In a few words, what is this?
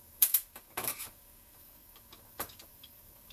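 screwdriver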